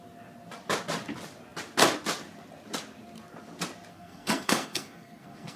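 Foil birthday balloon being tossed about by a ceiling fan's draft, giving a dozen or so irregular, sharp crinkling slaps over a faint steady hum.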